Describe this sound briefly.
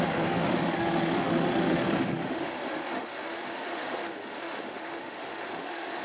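Kubota DC-105X rice combine harvester running under load while harvesting: the steady drone of its diesel engine mixed with the clatter of the cutting and threshing machinery.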